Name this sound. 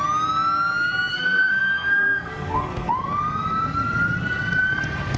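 siren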